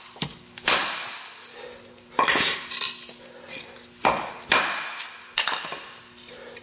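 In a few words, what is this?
wood knocking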